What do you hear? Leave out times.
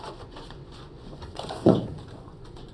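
Pen writing quickly on a small spiral notepad.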